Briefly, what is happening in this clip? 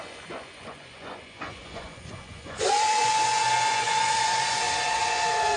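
Soviet class L steam locomotive pulling away.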